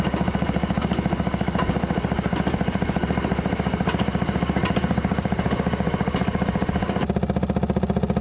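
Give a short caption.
Engine of a Fairmont M19 rail section car (speeder) running steadily while under way on the rails.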